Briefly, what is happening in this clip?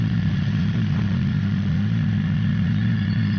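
Yamaha MT-09 three-cylinder engine running through an Akrapovic exhaust with the dB killer removed, ridden at low speed.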